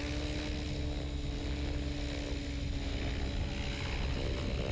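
Align T-Rex 700E electric RC helicopter in flight: steady whir of the main rotor with the electric motor's whine, a little louder in the last second or so.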